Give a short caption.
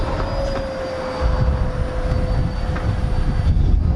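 Vacuum cleaner running with a steady, slightly wavering motor whine, with irregular knocks and rumbles as the nozzle is worked over surfaces.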